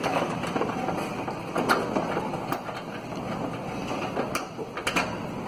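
10 mm open-end wrench unscrewing a headlight mounting bolt, with scattered light metal clicks as the wrench is turned and refitted on the bolt head.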